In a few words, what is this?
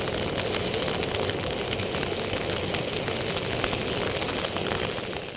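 welding arc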